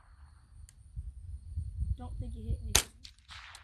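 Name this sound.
rifle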